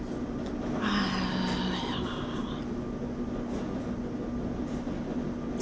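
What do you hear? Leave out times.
A steady machine hum with a constant low tone.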